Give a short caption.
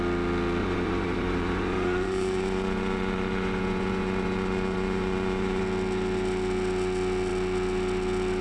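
Kolb Firestar II ultralight's engine and pusher propeller droning steadily in cruise flight, heard from the cockpit.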